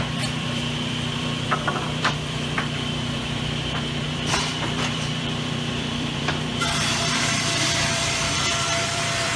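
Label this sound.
sawmill saw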